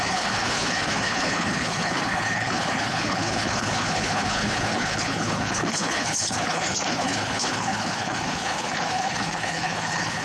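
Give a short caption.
Heavy diesel engines running steadily: a tipper dump truck's engine as it lowers its bed and pulls away, with a bulldozer's engine close by.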